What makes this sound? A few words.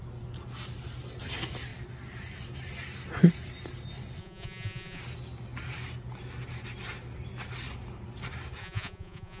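paper towel rubbing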